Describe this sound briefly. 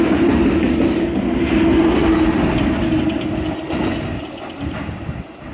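Amtrak Auto Train's autorack cars rolling past close by: a loud rumble and clatter of steel wheels on the rails, with a steady hum.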